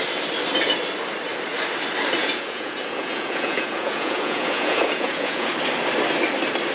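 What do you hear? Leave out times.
Freight cars rolling past at close range: a steady, loud rumble and rattle of steel wheels on rail.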